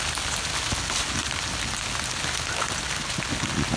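Dry leaf litter crackling with a steady fine patter of many small ticks, with a few soft low thumps near the end.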